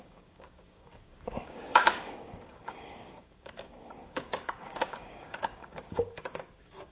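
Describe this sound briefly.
Irregular light clicks and taps of a hex socket and wrench on a bracket bolt being turned and tightened by hand, with a few sharper metallic knocks.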